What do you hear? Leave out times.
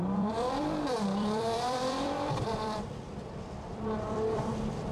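Nissan GT-R R35's twin-turbo V6, fitted with downpipes and bigger intakes, accelerating as heard from inside the cabin.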